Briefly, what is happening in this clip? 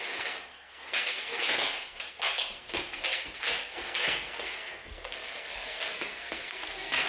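A corded computer mouse dragged by its cable across a hard wooden floor, clattering and scraping in irregular short knocks.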